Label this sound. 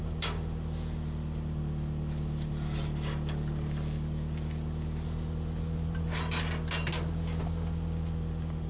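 car engine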